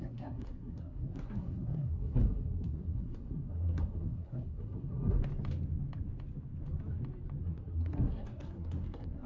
Funikularea, Gipuzkoa, Espagne - Funikularea 01
finicular
Captation ZOOMH6
28 May, 14:25